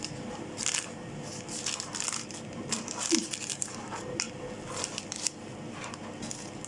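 A paper shopping receipt handled close to the microphone, crinkling and rustling in short, irregular crackles.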